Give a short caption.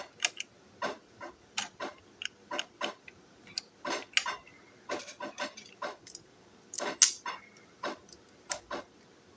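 Irregular small clicks and taps of a Plarail Caitlin toy locomotive's plastic chassis and parts being handled and screwed together with a small screwdriver.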